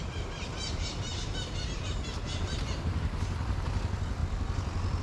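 A motor vehicle engine running steadily in the street. A quick run of short, high chirps sounds from about half a second to three seconds in.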